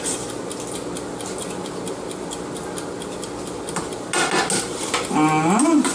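Cooking utensil stirring green beans in a saucepan, clinking sharply against the pot a few times about four and a half seconds in. Just after, a short rising hum from a voice.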